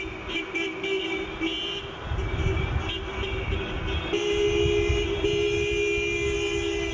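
Car horns tooting from cars driving past, short repeated beeps at first, then a horn held steadily from about four seconds in, over the low rumble of passing traffic.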